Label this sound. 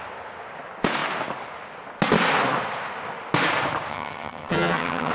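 fireworks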